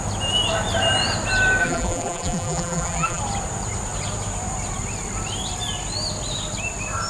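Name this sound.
rooster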